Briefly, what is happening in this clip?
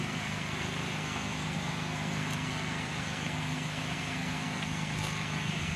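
An engine runs at a steady low hum throughout, without revving or changing pitch.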